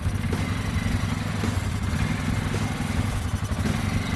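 ATV engine running steadily at low revs, with no revving.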